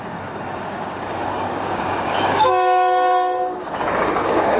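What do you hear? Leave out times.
Metro-North commuter train approaching and passing close by. The rumble grows.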